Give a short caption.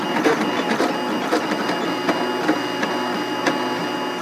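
3D printer running, its stepper motors whining and buzzing in changing tones as the extruder moves back and forth across the print, with a sharp tick now and then.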